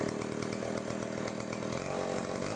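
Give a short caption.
Two-stroke chainsaw running on the ground at a steady idle.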